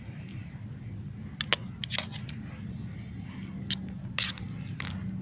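A utensil knocking and scraping against the inside of a stainless steel camp pot as the stew is stirred: a handful of sharp clicks, the loudest about four and a half seconds in.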